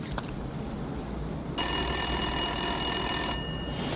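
Telephone ringing: one ring of just under two seconds, starting about halfway in and fading at the end.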